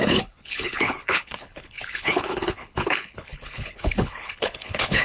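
Noodle eating close to the microphone: noodles handled in a metal bowl with chopsticks and eaten, in a series of short, irregular noises.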